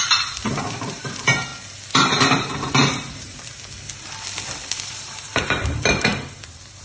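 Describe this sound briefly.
Butter sizzling in a steel frying pan as pieces of stinkhorn egg and garlic fry, the sizzle slowly fading.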